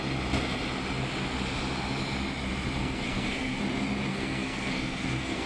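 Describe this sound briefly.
Bombardier Dash 8 Q400's twin Pratt & Whitney PW150A turboprop engines running at taxi power, a steady propeller drone with engine whine.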